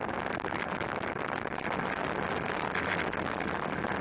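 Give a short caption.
Racing kart engine running hard at racing speed, heard from an onboard camera, with wind rushing over the microphone.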